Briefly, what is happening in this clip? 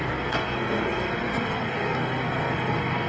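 Metal clink of the D Hoop feeder's hoop and latch hardware as the hoop is moved on its wall brackets.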